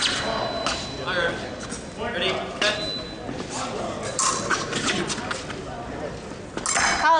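Épée blades clinking and tapping against each other in scattered sharp clicks, with a louder flurry near the end as one fencer lunges, over the chatter of voices in a large echoing hall.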